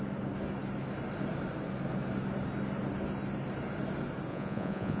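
Ansaldo Breda Sirio tram running: a steady noise with a low, steady hum underneath.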